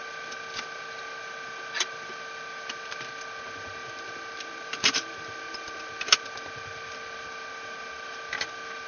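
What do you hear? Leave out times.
Scattered knocks and clacks of metal strips and clamps being handled on a plywood workbench, over a steady electrical hum of several fixed tones.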